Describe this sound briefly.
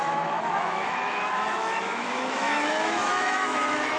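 Predator's 1000 cc prototype race car's engine running hard on track as the car comes past.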